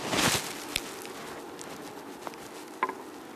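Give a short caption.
Soft handling noises and light taps as a gloved hand shakes honeybees off a queen cage over the hive's wooden top bars.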